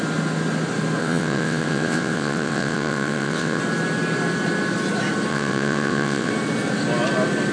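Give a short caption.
Cabin of a JR Shikoku 2000 series tilting diesel railcar under way: the diesel engine and transmission drone with several steady tones over the rumble of the wheels on the rails.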